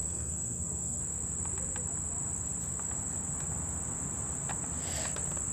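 Steady high-pitched drone of insects, likely crickets, singing without a break, with a few faint clicks of the plastic Nerf blaster being handled near the start and about four and a half seconds in.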